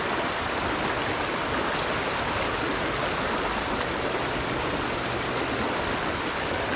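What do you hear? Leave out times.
Flowing river water rushing steadily, an even, unbroken rush with no separate splashes.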